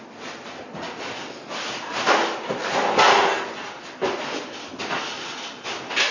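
Irregular scraping and rustling handling noises as a long pull-down projector screen case is carried and lifted by hand, loudest in the middle, with a short sharp scrape near the end.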